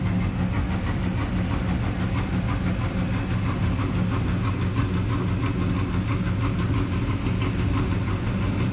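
A Chevrolet pickup truck's engine idling steadily.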